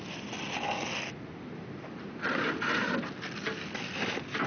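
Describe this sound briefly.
Adobe mud bricks being handled one by one, slid off a truck bed and set down on a stack.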